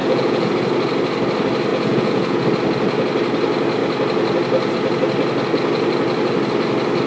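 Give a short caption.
Steady low hum with a fainter hiss above it, even and unchanging, with no distinct events.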